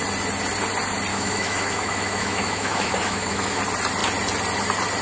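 Steady noise of chicken and tomato sauce bubbling in a steel karahi over a gas flame turned up high to cook off the water, with a low hum underneath. The sound cuts out briefly near the end.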